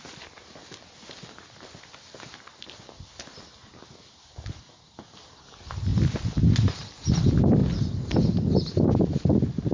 Nová kolonie, Lány, Svitavy, Česko - Outside
Walking through my hometown.